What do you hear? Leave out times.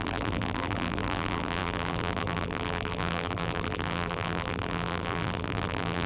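Small generator engine running steadily, fuelled by gasoline vapour from an ultrasonic transducer with HHO gas added through flashback arresters.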